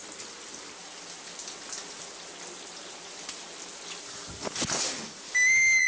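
Shower running, a steady hiss of water spray, with a brief loud swish about four and a half seconds in. Near the end a shrill, steady high-pitched screech cuts in abruptly.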